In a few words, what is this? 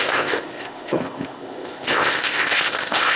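paper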